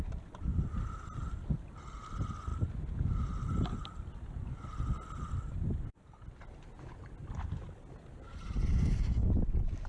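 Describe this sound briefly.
Wind buffeting the microphone and choppy water around a small fishing boat while a spinning reel is cranked.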